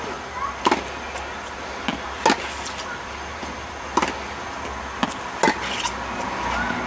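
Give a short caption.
Tennis balls being struck with rackets in a practice rally.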